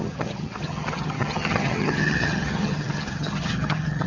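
Footsteps on a paved road, heard as irregular light clicks, while a motorcycle's engine hum grows louder in the second half as it approaches.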